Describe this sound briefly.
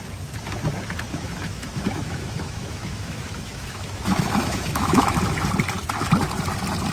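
A small stream trickling and splashing over rocks.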